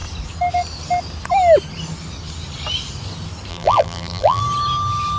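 Minelab Equinox metal detector sounding off a coin target: a few short beeps at one pitch, then tones that slide up and down as the coil moves over the spot. Near the end a tone rises and holds steady, the coil sitting right over the buried coin, which lies a bit deeper and off to the side.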